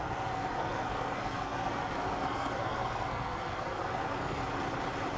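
Heavy truck tractor's diesel engine running steadily at low speed, a constant hum and rumble with no changes, as the tractor creeps away from the uncoupled lowboy trailer.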